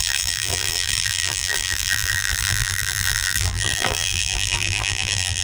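An old tool part being scrubbed by hand in fast, even back-and-forth strokes, a dry rasping rub, with one sharp knock about four seconds in.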